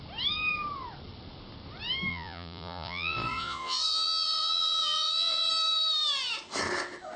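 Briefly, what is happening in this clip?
Kittens meowing.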